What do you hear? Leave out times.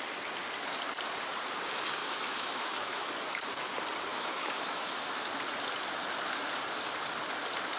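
Stream water rushing steadily through a narrow rock channel, with a few brief sharp clicks.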